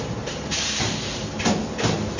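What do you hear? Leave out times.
Automatic multi-head wire mesh welding machine running: a busy clatter of clicks and clunks from its weld heads, with repeated bursts of hissing air from its pneumatic cylinders, over a steady hum.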